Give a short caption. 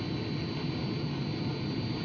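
Webasto Thermo Top V diesel heater running with its flame lit: a steady burner and combustion-fan roar with a thin high fan whine.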